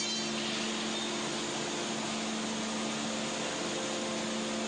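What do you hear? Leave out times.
Hydraulic closed-die forging hammer's power unit running with a steady hum and hiss, with no hammer blows.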